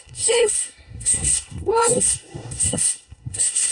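Backyard trampoline's springs creaking and jingling in a steady rhythm as someone bounces, two creaks to each bounce, a bit more than one bounce a second. Short wordless vocal sounds from the jumper come in between.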